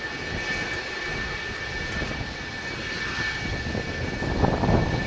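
Twin J79 turbojets of an F-4EJ Kai Phantom II taxiing at low power: a steady high whine over a rumble that swells briefly near the end.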